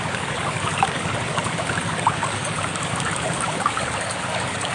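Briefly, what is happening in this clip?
Shallow rocky river flowing steadily.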